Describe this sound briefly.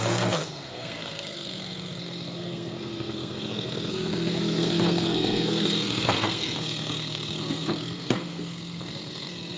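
Backpack brush cutter's small petrol engine running under throttle as it cuts grass, its pitch rising and falling as the throttle is worked, with the ticking swish of the cutter head through the grass.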